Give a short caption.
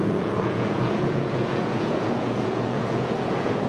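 Several dirt-track street stock race cars' engines running together at racing speed: a steady, layered drone whose pitches shift a little as the cars circle the oval.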